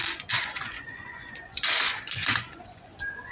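Dried black-eyed beans clicking and rattling against a metal tray as fingers push through them to pick out the broken ones, with a short sliding scrape about one and a half seconds in.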